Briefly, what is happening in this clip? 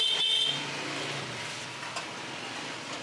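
Street traffic.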